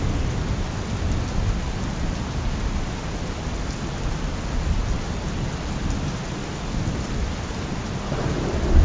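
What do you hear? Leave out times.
Thunderstorm: steady rain falling, with thunder rumbling low.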